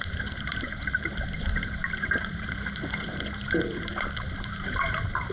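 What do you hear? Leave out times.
Underwater ambience heard through a GoPro's waterproof housing: muffled rushing and gurgling water with a low rumble and frequent small clicks and crackles.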